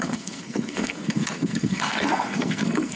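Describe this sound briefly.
Water lapping and sloshing against the hull of a small wooden outrigger boat, with scattered light clicks and knocks.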